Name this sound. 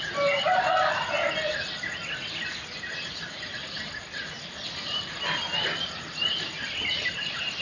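rooster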